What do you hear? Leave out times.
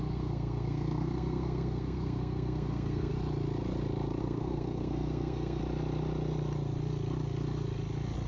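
Sport quad's single-cylinder four-stroke engine running at fairly steady revs while riding, with only small shifts in pitch.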